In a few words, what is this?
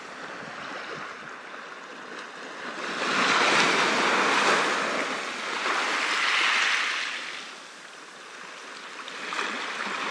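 waves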